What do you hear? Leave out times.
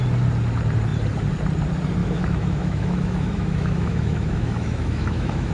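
A steady low engine-like hum, drifting slightly in pitch, over the rushing of water in an irrigation canal, with a few faint high chirps.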